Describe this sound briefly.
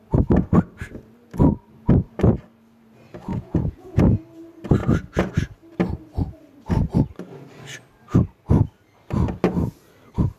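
A cat's paws slapping and tapping against a mirror: an irregular run of sharp knocks and thumps, sometimes two or three in quick succession.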